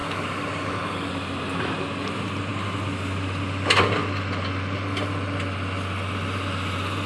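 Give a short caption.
Heavy diesel machinery engines running steadily with a low drone.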